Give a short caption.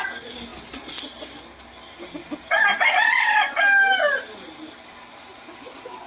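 Gamecocks crowing in turn.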